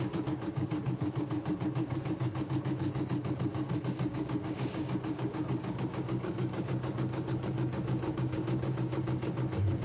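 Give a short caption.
CNY E960 portable computerized embroidery machine stitching a design, its needle running in a fast, steady rhythm.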